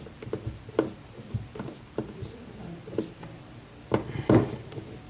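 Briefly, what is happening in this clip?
Small star-tip precision screwdriver turning the tiny screws on the back of a Fitbit Charge HR: faint, scattered clicks and scrapes of the bit and fingers against the small case.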